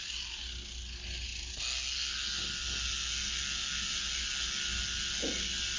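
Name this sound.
hair trimmer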